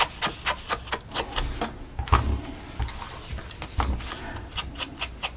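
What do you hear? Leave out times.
Small ink blending tool being brushed along the edges of cut scrapbook paper pieces to ink them.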